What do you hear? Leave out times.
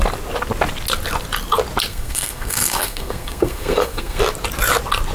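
A person chewing and crunching mouthfuls of food, with many small crisp crunches and a few louder ones.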